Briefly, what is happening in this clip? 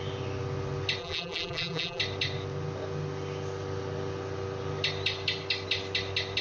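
Lizard chirping.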